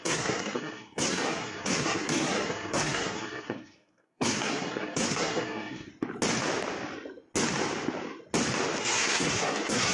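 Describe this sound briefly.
Aerial firework shells bursting.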